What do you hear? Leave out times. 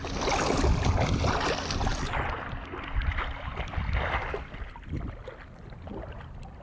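Water splashing and churning from a swimmer's strokes, heard with the camera at the water's surface.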